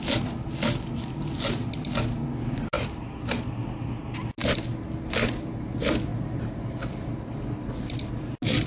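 Kitchen knife chopping fresh parsley on a wooden cutting board: sharp knocks of the blade through the leaves onto the board, irregular, roughly one or two a second, with a few quick double strikes.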